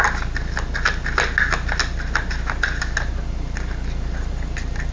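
A deck of tarot cards shuffled by hand: a quick run of soft card clicks and snaps that thins to a few scattered clicks after about three seconds.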